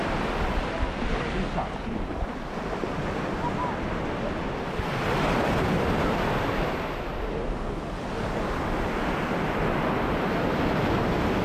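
Sea waves washing onto a stony shore, one wave breaking and swelling to its loudest about five and a half seconds in before it draws back.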